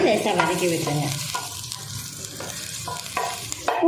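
Chopped garlic sizzling in hot oil in a stainless steel pan, a steady hiss, while a wooden spatula stirs it, knocking lightly against the metal a few times.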